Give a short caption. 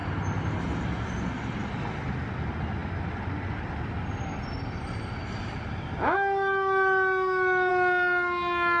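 Fire apparatus diesel engines idling, with traffic noise.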